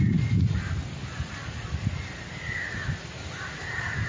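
Crows cawing several times, faint, over a quiet waterside background, with a short low rumble of wind or handling noise in the first second.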